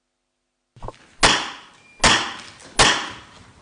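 Three loud, sharp knocks about three-quarters of a second apart, each echoing briefly in the courtroom. They are the signal that the court is entering, coming just before the call for all to rise.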